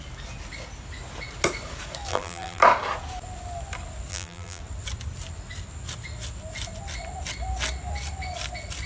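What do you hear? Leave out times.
Knife scraping along a whole tuna on a wooden cutting board in short strokes.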